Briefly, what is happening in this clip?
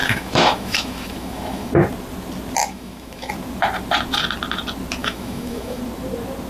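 Cardstock butterfly pieces and wire handled by hand on a tabletop.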